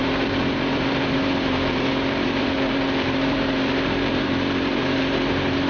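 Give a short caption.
Speedboat engine running steadily at constant speed, a continuous drone over a hiss of rushing water.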